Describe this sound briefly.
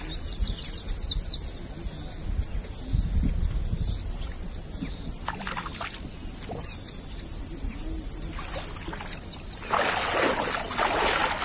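Insects trilling steadily at a high pitch in a pulsing rhythm, with wind gusts rumbling on the microphone.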